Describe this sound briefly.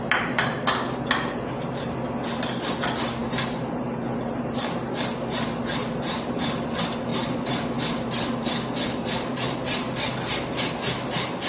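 Carrot being grated on a metal box grater.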